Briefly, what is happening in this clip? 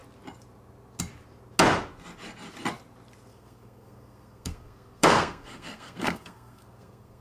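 Meat cleaver chopping raw chicken on a plastic cutting board.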